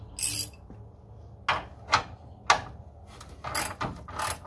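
Hand tool clicking and knocking on the truck's front end, then a quicker run of ratchet-wrench clicks near the end as the fog light's mounting nut is loosened.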